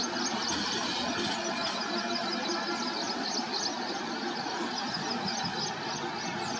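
LHB passenger coaches rolling past on a curved track: a steady rumble and rattle of wheels on rail, with rapid short high-pitched squeaks throughout.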